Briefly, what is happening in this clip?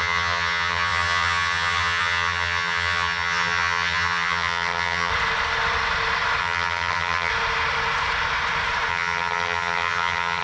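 Sound-equipped HO scale BNSF diesel locomotives with LokSound decoders running, giving a steady diesel engine rumble with a constant tone over it.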